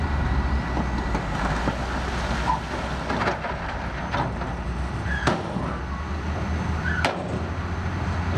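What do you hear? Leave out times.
Heavy diesel earthmoving machinery working: a low engine running steadily, its pitch shifting several times, with scattered knocks and clanks.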